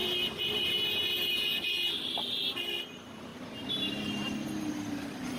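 Street traffic with vehicle horns honking: one long horn note for the first few seconds, then shorter horn notes again about four seconds in and near the end.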